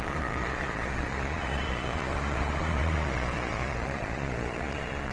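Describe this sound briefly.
City road traffic passing: car, bus and scooter engines and tyres give a steady low rumble.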